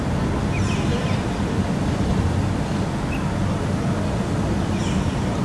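Steady low rumble of distant traffic, with a few faint, short bird chirps about a second in and again near the end.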